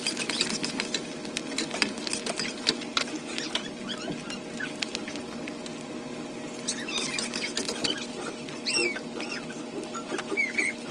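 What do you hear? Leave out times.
Chopped onions, green chillies and vegetables frying in hot oil in a steel karahi: a crackling sizzle with bursts of spitting pops.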